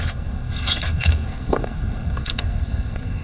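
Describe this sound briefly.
Handling noises of a Lorenz rifle-musket being loaded: a few light clicks and taps from the ramrod and lock.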